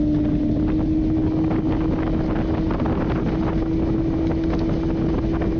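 Bass boat's outboard motor running at speed, a steady drone whose pitch creeps slightly upward, with wind buffeting the microphone.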